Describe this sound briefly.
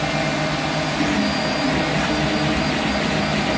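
Stepper motors of a home-built CoreXY 3D printer whining while it prints: held tones that jump to a new pitch with each move, over a steady fan hum.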